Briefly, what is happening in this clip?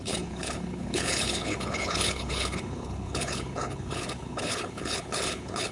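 Cafelffe EM653-3C espresso machine dispensing hot water from its wand into a stainless steel milk pitcher during a first flush. The water sputters and spits in rapid, irregular spurts over a steady low hum.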